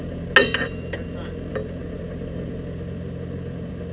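Supercharged BMW E46 M3's straight-six engine idling steadily. About half a second in comes one sharp click with a brief metallic ring, followed by a couple of fainter ticks.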